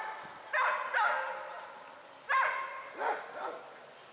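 A dog barking off-screen: about seven short barks, in ones and twos with pauses between.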